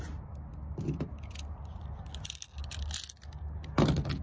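Cardboard box being handled on a pickup's ribbed plastic bed liner: a knock at the start, then scraping and rattling clicks, and a louder knock about four seconds in.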